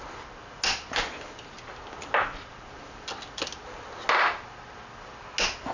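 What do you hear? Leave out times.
Torque wrench and socket on the 14 mm connecting-rod nuts of a Porsche 912 crankshaft.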